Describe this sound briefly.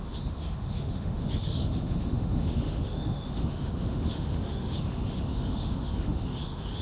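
Songbirds chirping and singing continuously over a low rumble.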